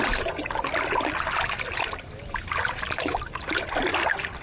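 River water splashing and sloshing as a stainless steel bowl is dipped in, scooped and emptied over the side of a wooden boat, in a run of irregular splashes.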